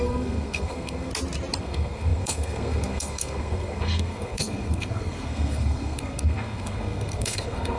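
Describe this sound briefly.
Snap-fit clips of a Dell laptop's plastic screen bezel clicking loose one after another as a pry tool works around the edge: many short, sharp clicks at irregular intervals.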